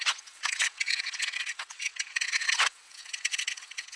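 Phillips screwdriver turning out the cover screws of a Sony CDP-C325 CD player: a run of small metallic clicks and scrapes, with one sharper clink a little under three seconds in.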